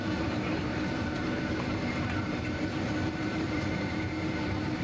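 Cabin noise inside a Boeing 757-200 taxiing: the steady hum of its Rolls-Royce RB211 engines at idle, with a continuous low rumble of the aircraft rolling along the taxiway.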